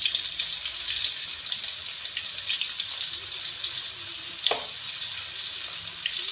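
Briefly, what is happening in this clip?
Contents of a wok frying in hot oil.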